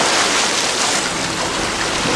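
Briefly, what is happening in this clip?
Wind and choppy water.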